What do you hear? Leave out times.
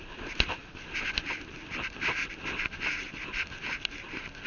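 Mountain bike rolling along a paved road: steady tyre and riding noise that swells and fades, with scattered small clicks and rattles from the bike.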